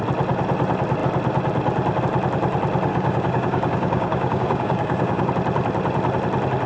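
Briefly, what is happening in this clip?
Motorcycle engine idling steadily while the bike stands still, picked up by an external microphone mounted under the seat.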